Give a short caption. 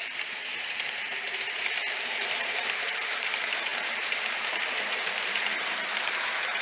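Model steam locomotive and its coaches running along the track.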